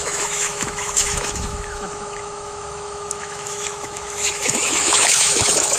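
Feet and a wicker basket splashing and sloshing in shallow muddy water, strongest at the start and again about four to five and a half seconds in. Under it runs the steady hum of a water pump draining the pond.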